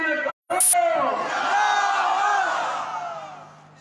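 A man shouting a long, drawn-out slogan over a public-address loudspeaker, answered by a crowd shouting back together. A sharp click comes just under a second in, and the crowd's shout fades away near the end.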